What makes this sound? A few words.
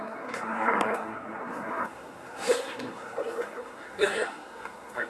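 voices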